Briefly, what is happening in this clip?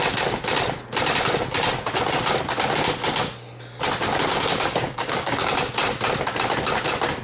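Smith-Corona Electra C/T electric typewriter being typed on quickly.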